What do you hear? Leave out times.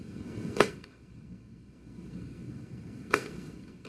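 Crinkle cutter chopping down through a pickle and knocking on a cutting board: four sharp knocks.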